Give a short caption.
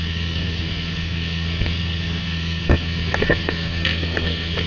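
Piper PA-28 single-engine piston aircraft droning steadily in cruise, heard from inside the cabin.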